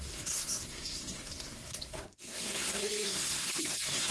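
Garlic, green chilli and ginger paste sizzling in hot oil in a wok as it is fried. The sizzle is quiet at first, then cuts out briefly about two seconds in and comes back louder and steady.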